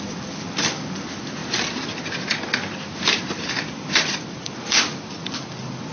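Dry heather shrub burning in a metal fire basket, crackling with irregular sharp pops about once a second, the loudest about four and a half seconds in.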